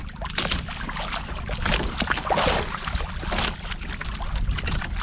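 Wind buffeting the microphone and water washing against the hull of a small outrigger boat at sea, with a steady low rumble and uneven surges, the biggest about halfway through.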